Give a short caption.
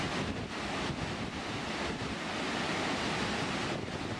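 Burney Falls pouring into its plunge pool: a loud, steady rush of falling water.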